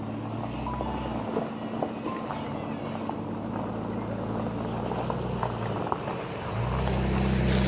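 Jeep Cherokee SUV driving slowly over storm debris toward the camera, its engine a steady low hum with scattered small clicks. The engine sound grows louder, rising and then falling, as it passes close by near the end.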